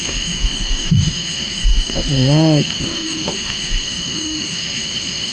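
Steady high chorus of crickets, faint. A soft knock comes about a second in, and a short low wavering sound comes about two and a half seconds in.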